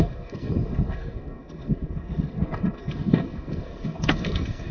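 Wind buffeting the microphone and water lapping against the boat, an uneven low rumble, with a few short sharp clicks and knocks.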